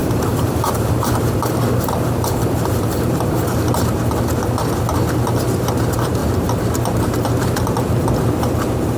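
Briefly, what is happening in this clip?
Ratchet on a 5/8 spark plug socket backing a spark plug out of the 3.6-litre V6's head.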